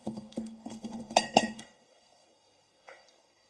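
Hand packing shredded cabbage and carrot into a 3-litre glass jar, knocking against the jar so that its hollow body rings in a quick run of knocks. Two sharp glass clinks about a second in are the loudest.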